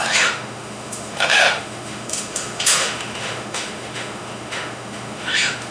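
Blue-and-gold macaw making a few short, breathy hissing noises and sharp clicks, four separate bursts a second or so apart, over a low steady hum.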